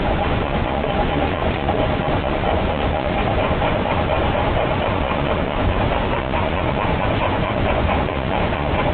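A litter of week-old boxer puppies nursing on their dam, with a fast, steady rhythmic panting-like sound of about four to five beats a second.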